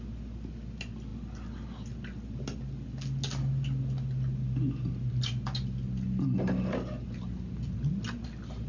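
Eating crab legs: scattered sharp clicks and cracks of shell being broken and pulled apart, with wet chewing. A long closed-mouth 'mm' hum runs through the middle.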